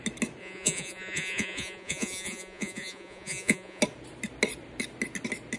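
A utensil clinking and scraping against a mixing bowl while the quiche filling is stirred, with irregular clicks several times a second.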